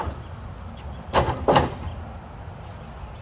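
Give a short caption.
Wooden lumber stand being set onto a flatbed utility trailer's wooden deck: a few light knocks and scrapes.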